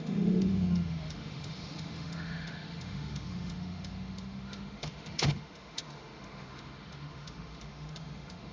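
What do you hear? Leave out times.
Inside a car's cabin while driving slowly in traffic: a steady engine and road hum.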